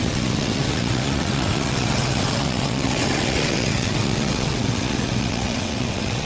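A motor vehicle engine running steadily as a low hum, swelling a little in the middle.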